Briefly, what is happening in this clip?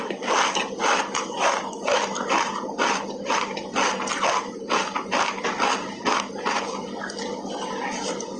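Close-miked crunching and chewing of refrozen ice coated with matcha tea powder.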